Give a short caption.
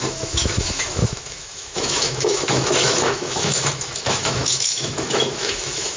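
Metal caving hardware on a harness, carabiners and rope gear, clinking and rattling in irregular clatters as a caver moves on the rope, with rustling of gear and suit between the clinks.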